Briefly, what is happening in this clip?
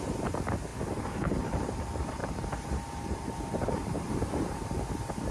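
Wind buffeting the microphone on the open deck of a moving passenger ferry, over the low rumble of the ship under way and the rush of its wake, with a faint steady hum.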